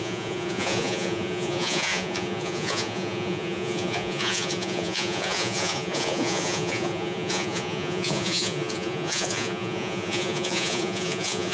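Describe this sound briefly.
Snack packets and wrappers being handled and packed into an insulated lunch bag: light crinkles, taps and clicks over a steady low hum.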